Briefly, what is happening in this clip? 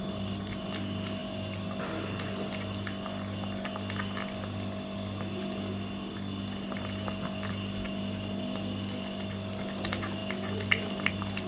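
Domestic cat eating chunks of food from a plate: faint wet chewing and smacking clicks over a steady low hum.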